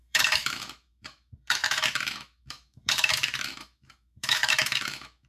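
Dice rolled four times, each roll a short clatter lasting under a second, about one and a quarter seconds apart.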